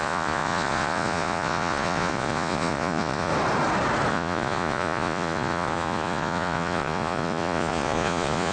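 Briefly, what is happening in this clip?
MBTA Orange Line rapid-transit train running past on the track: steady wheel-on-rail noise at an even level.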